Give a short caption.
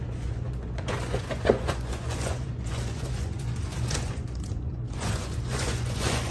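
Clear plastic takeout bag rustling and crinkling while a cardboard box, a foam clamshell container and a sauce cup are lifted out and set down on a table, with scattered light knocks.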